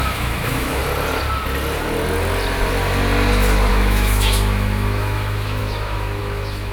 福鎮廟, 壯圍鄉新社村 - In the temple
In the temple plaza, Traffic Sound, Birdsong, Small village
Zoom H6 MS+ Rode NT4
Zhuangwei Township, Yilan County, Taiwan, 29 July 2014, 12:13